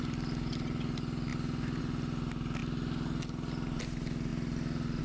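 A small engine running steadily at a constant speed, its note easing slightly about three and a half seconds in, with scattered light clicks over it.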